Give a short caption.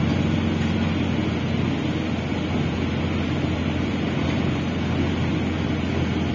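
Cabin noise inside a moving city bus: a steady engine hum with road and rolling noise.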